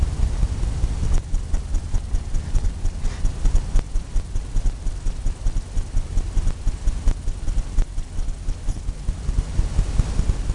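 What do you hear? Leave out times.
A steady low rumble.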